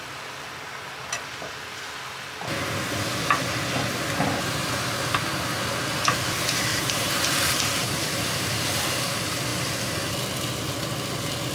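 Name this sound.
frying meat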